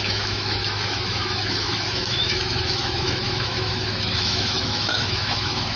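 Steel plate clinking as a ragi mixture is spooned onto the cloth-lined puttu steamer, with a sharp click just after the start and a louder one about five seconds in, over a steady low hum and hiss.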